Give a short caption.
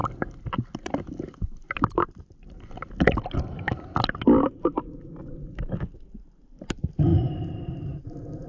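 Underwater sound picked up by a camera in its housing: gurgling, bubbling water with frequent sharp clicks and knocks.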